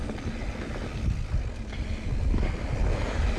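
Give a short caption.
Wind buffeting an action camera's microphone as a mountain bike runs fast down a dirt trail, with a steady rumble from the tyres on dirt and a few sharp clicks and rattles from the bike.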